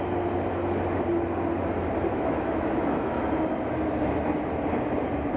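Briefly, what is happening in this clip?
JR 201 series electric train heard from inside its motor car.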